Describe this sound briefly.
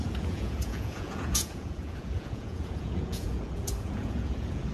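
GE AC44i diesel-electric locomotives moving slowly past, their engines running with a steady low rumble.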